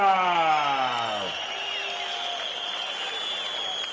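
A ring announcer's long, drawn-out call of a fighter's name over the microphone, falling in pitch and fading out about one and a half seconds in. It gives way to an arena crowd cheering and whistling.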